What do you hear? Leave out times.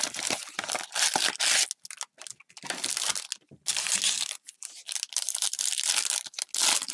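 Wrappers of 2020 Bowman baseball card packs being torn open and crinkled, with the cards flicked through by hand, in repeated rustling bursts.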